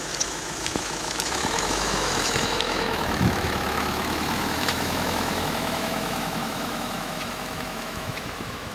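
A car driving slowly past on a paved road, its engine running at low speed, growing louder over the first few seconds and then slowly fading as it moves away.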